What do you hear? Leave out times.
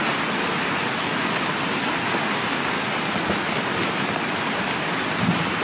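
Steady rain falling.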